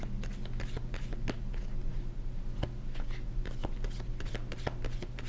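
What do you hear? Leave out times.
A deck of round oracle cards being shuffled by hand: a quick, irregular patter of small card flicks and rustles.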